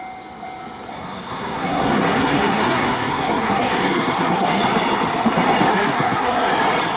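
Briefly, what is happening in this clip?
Level-crossing warning bell ringing in steady pulses.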